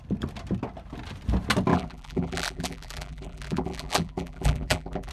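Irregular rustling and sharp knocks of clothes on hangers and a wooden door being pushed and bumped at close range.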